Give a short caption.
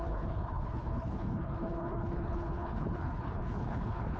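M2S fat-tire electric bike with a 750 W motor being ridden.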